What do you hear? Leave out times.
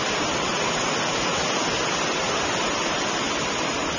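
Torrential rain pouring down in a strong windstorm: a loud, steady rushing hiss.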